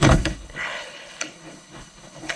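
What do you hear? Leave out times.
Plastic interior trim panels on a Hyundai Genesis coupe being pried off.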